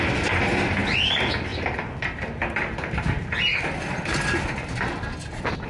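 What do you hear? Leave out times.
Budgerigars chirping.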